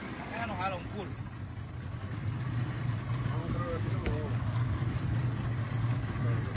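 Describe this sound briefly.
Boat's twin Yamaha 200 outboard motors starting and running.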